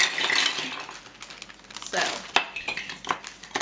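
A flimsy plastic bag crinkling as it is pulled open, then hard plastic toy building blocks clattering against each other as they are tipped out onto a table near the end.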